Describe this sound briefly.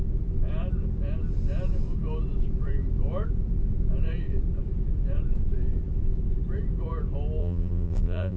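Steady low rumble and hum of a moving vehicle, with indistinct voices talking over it throughout.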